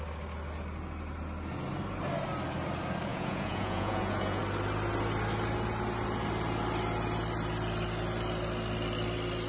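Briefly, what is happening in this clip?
Farmtrac tractor's diesel engine running under load while pulling a silage trolley bogged in mud.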